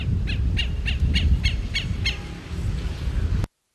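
Southern lapwing (quero-quero) giving a run of about nine short, sharp, repeated calls, roughly four a second, over a steady low rumble; the sound cuts off abruptly near the end.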